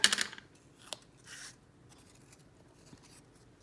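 Tape runner laying a short strip of adhesive on cardstock: a few light clicks, then a brief rasp about one and a half seconds in, followed by faint paper handling.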